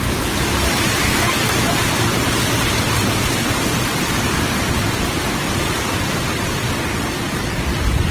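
Steady rain and wind of a hurricane squall, an even hiss, with gusts buffeting the microphone in low rumbles near the end.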